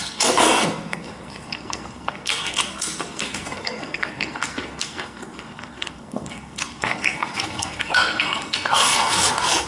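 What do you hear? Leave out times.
Close-miked chewing and slurping of braised pork belly and rice.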